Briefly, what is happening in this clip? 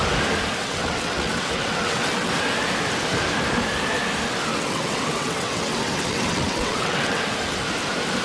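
Hurricane wind and driving rain: a loud, steady rush of noise.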